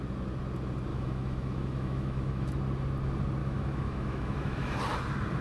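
A car engine runs with a steady low drone under road noise. About four and a half seconds in, an oncoming car passes with a brief swell of tyre and engine noise that fades quickly.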